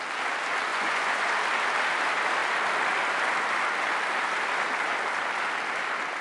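Large audience applauding, rising quickly to a steady level and easing slightly near the end.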